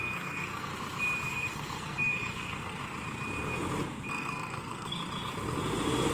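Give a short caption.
Manitou Ranger backhoe loader's engine running as the machine reverses.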